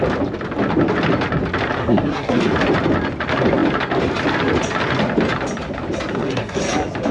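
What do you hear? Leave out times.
Dairy-beef cattle mooing and bawling several times.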